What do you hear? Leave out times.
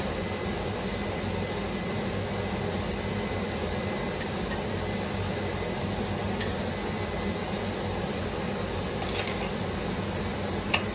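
Kitchen fan running with a steady whir and low hum.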